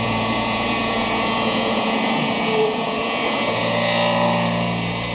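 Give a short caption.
Bridgeport Interact 520 CNC milling machine running, its spindle and end mill cutting a white plastic block. It runs as a steady hum.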